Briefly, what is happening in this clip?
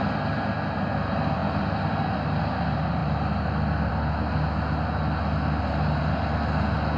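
Case 1490 tractor's four-cylinder diesel engine running steadily under load while driving its disc mowers through grass.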